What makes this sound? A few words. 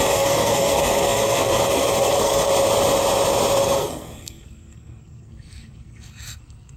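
bubble gun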